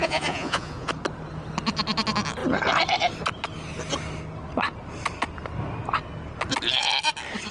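Goats bleating close up, one call about two to three seconds in and another near the end, among many sharp clicks and knocks near the microphone.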